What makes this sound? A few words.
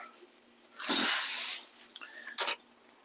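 breathing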